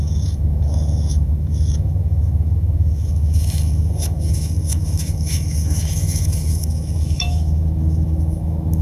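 Short scratchy strokes of a painting tool on canvas, then a longer run of scraping with a few clicks and one sharp click about seven seconds in, over a steady low rumble.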